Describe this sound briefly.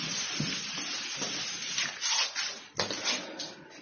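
Whiteboard duster wiping marker ink off a whiteboard.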